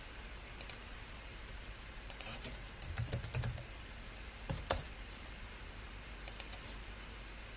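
Computer keyboard typing: a couple of clicks, then a quick run of keystrokes, then a few separate sharp clicks.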